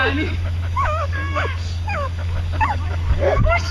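A dog whining and yipping in a series of short, high calls that bend up and down in pitch, scattered through the few seconds.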